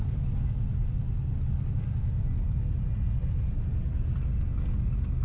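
Steady low rumble of road and engine noise inside a car's cabin while driving on a wet road.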